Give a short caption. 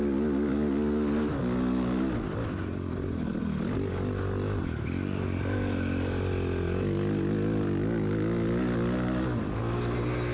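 Cannondale quad's single-cylinder four-stroke engine being ridden hard on dirt. The engine note repeatedly climbs and drops as it revs up through the gears and comes off the throttle.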